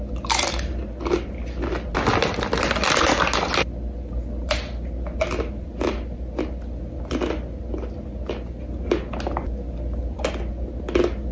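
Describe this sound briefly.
Close-miked eating: crunchy bites and chewing.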